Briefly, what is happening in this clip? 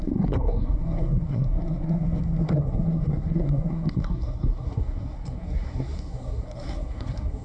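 Electrofishing boat's motor and generator running with a steady hum and a thin high tone over it, broken by three sharp knocks.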